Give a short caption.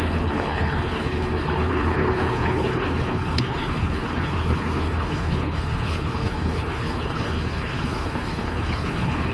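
Yamaha 200 hp two-stroke V6 outboard running the boat under way, a steady engine drone.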